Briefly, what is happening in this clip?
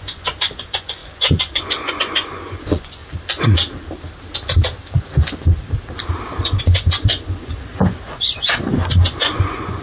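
Basset hound puppy playing at close range, sniffing, licking and nibbling, with many irregular small clicks and scuffles.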